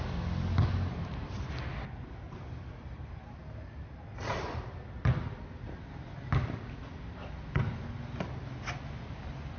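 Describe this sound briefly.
A basketball bouncing on a hard outdoor court.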